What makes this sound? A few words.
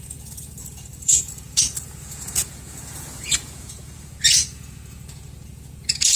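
budgerigar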